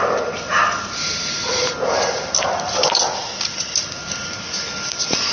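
Dog giving short cries several times, with clicks and rustling from the phone being handled against its fur.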